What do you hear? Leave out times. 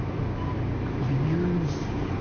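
Steady low rumble of supermarket background noise.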